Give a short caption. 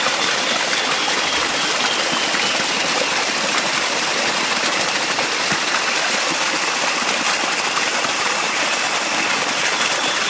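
Steady rush of running water, like a stream, without pause.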